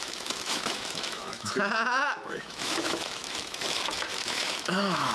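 White plastic poly mailer bag crinkling and being ripped open by hand, a steady crackle with sharper tearing snaps. Brief vocal sounds break in at about two seconds and again near the end.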